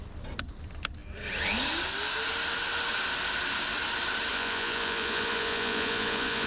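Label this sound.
power tool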